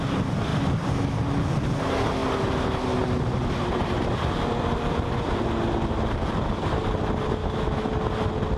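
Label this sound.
motorcycle engine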